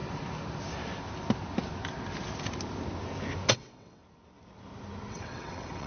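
Light clicks and one sharp click of plastic car-seat trim being handled by a gloved hand, over a low steady rumble; just after the sharp click, nearly three and a half seconds in, the sound drops away for about a second.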